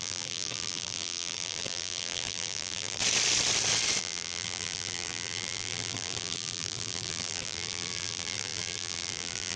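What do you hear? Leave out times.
Corded GreenWorks electric string trimmer running with zip ties in place of trimmer line, cutting long grass: a steady motor whine that wavers with the load, over a dense hiss of the ties whipping through the grass.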